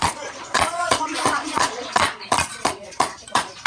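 Meat cleaver chopping raw chicken on a thick round wooden chopping block: a run of about a dozen sharp chops, two to three a second.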